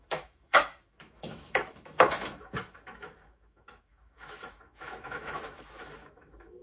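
A series of sharp knocks and clatters as a table lamp is handled and set down on a cube shelf unit, the loudest about a half and two seconds in, followed by a couple of seconds of rustling.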